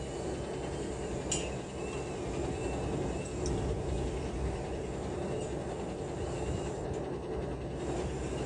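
Steady low background rumble with one sharp metallic clink about a second in and a few faint ticks after it, from hand work on steel-framed concrete formwork and its clamps.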